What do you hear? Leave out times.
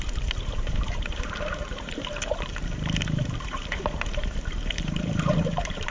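Muffled underwater sound of water moving around a camera carried by a swimming snorkeler.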